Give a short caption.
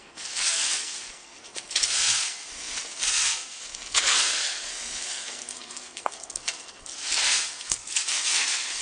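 Dry fallen leaves rustling and crunching in irregular bursts as a Siberian husky puppy bounds and dives through a leaf pile.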